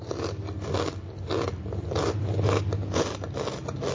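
Crunchy fried pork-skin crackling (chicharron) being chewed with the mouth closed: a steady run of crisp crunches, about two a second.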